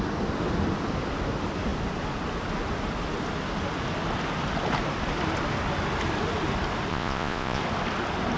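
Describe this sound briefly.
Churning, rushing water of a water-park rapids channel heard from an inner tube riding it, a steady splashing wash.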